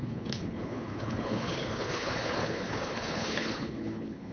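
Janome 680 sewing machine running steadily while stitching a buttonhole, driven by hand on the handwheel and by foot instead of its electric motor. There is a single click about half a second in.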